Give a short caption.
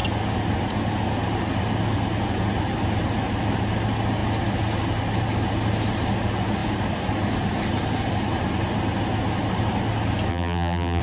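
Steady low hum of a parked car idling, heard from inside the cabin, with a few faint clicks from eating.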